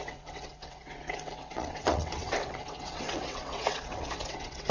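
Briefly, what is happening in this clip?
A spatula stirring and scraping chicken pieces in a thick, wet tomato-yogurt gravy in a nonstick pan, with irregular squelching strokes. This is the karahi being fried down (bhuna) with continuous stirring so the masala does not stick to the bottom.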